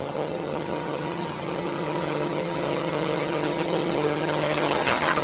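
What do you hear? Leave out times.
Holden VP Commodore with a swapped LS1 V8 running at steady, held revs through a burnout.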